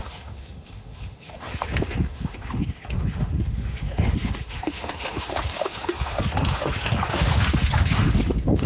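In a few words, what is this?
water splashing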